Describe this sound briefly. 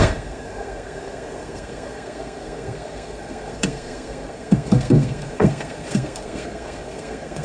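PVC vent pipe and elbow fittings being handled and pushed together, giving a series of sharp plastic knocks and clunks.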